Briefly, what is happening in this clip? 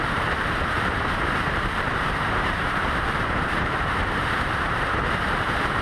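Steady road and wind noise of a vehicle travelling at interstate highway speed, an unbroken rushing hiss that does not change.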